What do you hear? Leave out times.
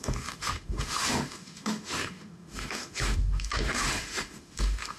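Hands squishing and kneading slime, giving a dense run of irregular sticky clicks and pops with a couple of short pauses.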